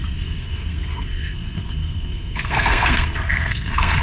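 A hooked fish splashing at the water surface beside a small boat as it is fought on a rod, twice in the second half, over a steady low rumble.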